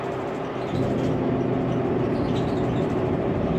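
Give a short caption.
Interior sound of a Mercedes-Benz Conecto NGT city bus under way.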